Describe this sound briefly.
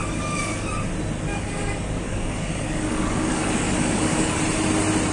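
Truck engine and road traffic noise heard from inside the cab while creeping along in slow traffic.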